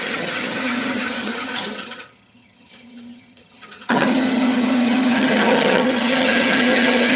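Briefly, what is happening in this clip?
Wood lathe spinning a pine spindle with a steady motor hum while a turning chisel cuts the wood, the cutting coming and going in bursts.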